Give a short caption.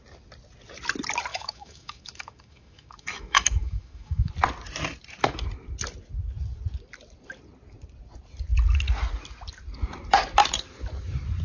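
Plastic toy cars handled by hand: irregular clicks, crunches and short rustles.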